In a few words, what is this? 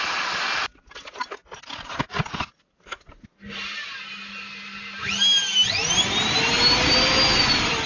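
electric motor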